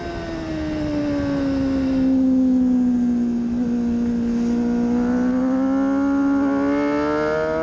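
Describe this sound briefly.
Kawasaki ZX-10R's inline-four engine at race pace.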